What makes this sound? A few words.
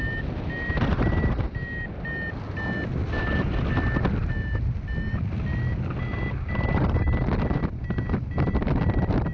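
variometer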